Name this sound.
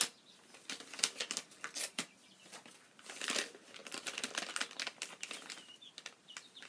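paper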